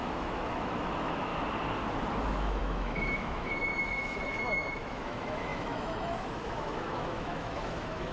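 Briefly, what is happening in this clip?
Continuous traffic noise from cars and vans passing on a busy multi-lane city street.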